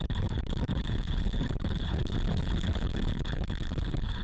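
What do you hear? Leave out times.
Motorcycle being ridden along a town road: the engine running under a dense, loud rumble of wind and road noise on the bike-mounted camera's microphone, with a thin steady high whine.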